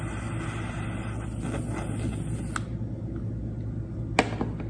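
Butane torch lighter hissing as its flame burns wood chips in a cocktail smoker top, shut off a little under three seconds in. A sharp click follows about a second and a half later, over a steady low hum.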